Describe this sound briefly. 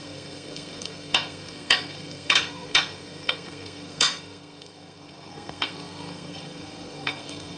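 Kuzhi paniyaram sizzling in oil in a multi-well paniyaram pan as a metal spoon turns the golden-brown balls.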